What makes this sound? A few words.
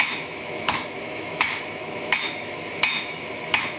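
hammer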